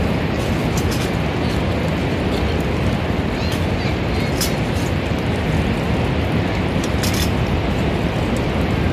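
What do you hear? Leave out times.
Steady low rumbling noise of wind on the microphone on an open beach.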